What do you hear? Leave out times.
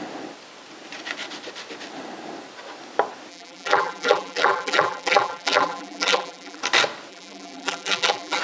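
Chef's knife chopping a red onion on a cutting board.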